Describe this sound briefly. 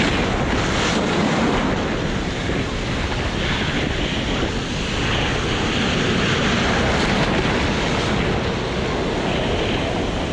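Shore break crashing and whitewater churning right around a surfboard being paddled out, with water and wind rushing over a low action camera's microphone.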